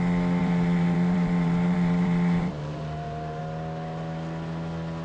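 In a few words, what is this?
outboard motor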